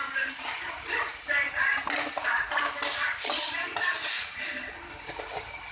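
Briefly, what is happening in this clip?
Cooking utensils knocking and scraping against an aluminium wok as mushrooms in it are stirred. There are several sharp clinks.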